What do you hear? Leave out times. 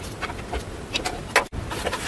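Handling noise from working on a solar inverter's wiring and casing.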